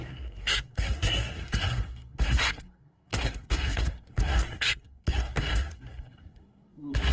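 Radio-controlled car driving in short stop-start bursts over gravel and rock, heard close up from a camera mounted on the car: the tyres crunch and scrape, with knocks and thumps as it bumps over stones, and it pauses briefly about three seconds in and again near six seconds.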